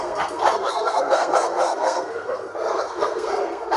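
Kennel dogs barking, several at once, in a dense overlapping racket without a break.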